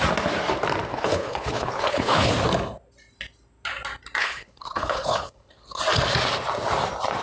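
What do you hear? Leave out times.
Rustling of a ring light's packaging being handled.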